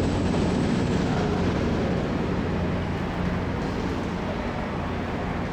waiting at Bmouth train station